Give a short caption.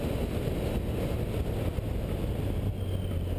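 Triumph Tiger 800 XC's three-cylinder engine running on the move, its note repeatedly climbing and falling as the rider works the throttle through the bends, over a steady low wind rumble on the microphone.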